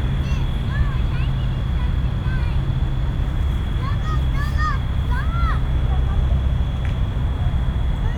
Montreal - Parc Jarry (cricket) - ground cricket in the trees
A ground cricket at Parc Jarry, in the trees along Blvd. St-Laurent.
Recorded for World Listening Day 2010.